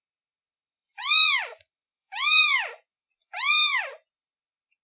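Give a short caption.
One-day-old kitten meowing over and over, calling for its mother.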